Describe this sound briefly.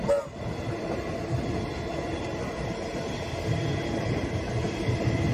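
Comeng suburban electric train running past.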